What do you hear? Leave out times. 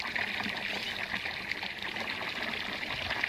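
Water pouring steadily from the open end of a PVC pipe into the stream below, a constant splashing.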